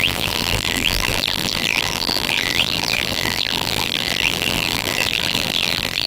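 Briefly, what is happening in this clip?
Several birds calling at once: a busy, overlapping run of short whistles and chirps that swoop up and down in pitch.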